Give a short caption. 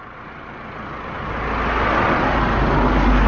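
A road vehicle passing.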